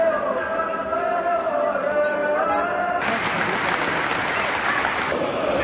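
Stadium crowd of football supporters singing a chant together in long, gliding notes. About two and a half seconds in, it switches abruptly to a loud wash of applause and cheering, which cuts off suddenly about two seconds later.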